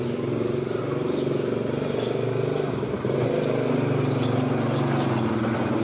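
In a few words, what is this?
traffic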